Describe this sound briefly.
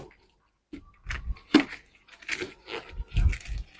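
Scissors cutting through a corrugated cardboard box, with cardboard crunching, scraping and tearing in short irregular strokes and a few heavier handling thumps.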